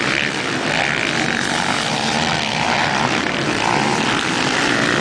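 Motocross dirt bikes' engines revving on the track, the pitch rising and falling with the throttle.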